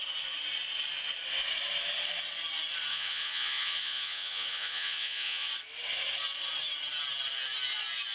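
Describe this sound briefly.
Hand-held 4½-inch angle grinder with a general-purpose grinding disc grinding heavy rust off steel plate, loud and continuous. The motor's pitch wavers up and down as the disc is pressed harder and eased off.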